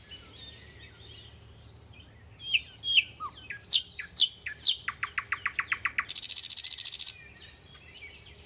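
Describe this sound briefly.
Tailorbirds calling at a nest with young: repeated sharp chirps and quick sweeping notes, with several rapid runs of notes.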